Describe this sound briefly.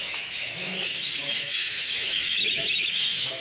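Many budgerigars chirping and chattering without pause, a dense high twittering.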